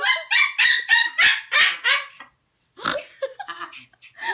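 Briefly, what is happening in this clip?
Pet parrots imitating human laughter. An arching squawk opens it.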